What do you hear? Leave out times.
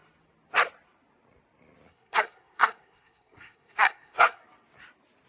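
Young Dutch Shepherd barking.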